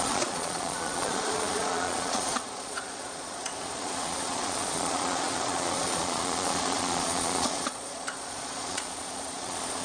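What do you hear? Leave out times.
Semi-automatic flat-surface labeling machine running: a steady hum under a loud, even whirring noise, with a few sharp clicks and knocks as bottles are fed through.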